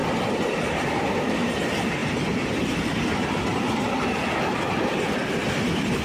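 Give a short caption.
Container freight train hauled by a Medway E483 (Bombardier TRAXX) electric locomotive running through at speed.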